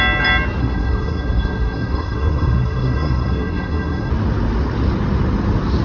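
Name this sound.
crossing bell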